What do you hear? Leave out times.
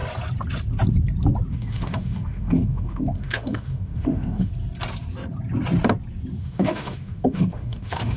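Water slapping and knocking irregularly against the hull of a small fishing boat as it rocks, over a steady low rumble.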